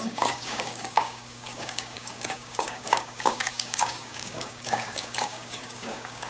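A dog crunching and chewing frozen raw chicken, the bones cracking between its back teeth in irregular sharp crunches, two or three a second.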